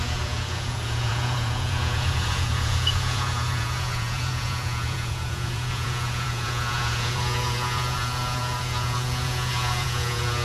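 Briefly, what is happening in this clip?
FW200 electric RC helicopter flying at a distance: a steady low hum from its rotor with a thin motor whine above it that wavers slightly in pitch.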